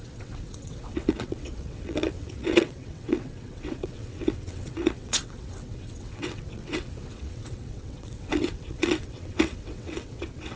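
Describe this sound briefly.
Close-miked ASMR eating: crisp, irregular crunches and chewing as cereal-topped frosted cupcakes and loose cereal rings are bitten.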